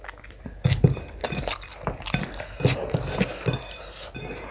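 Close-miked eating: wet chewing and mouth smacks in irregular short bursts, with fingers squishing rice and curry gravy on a metal plate.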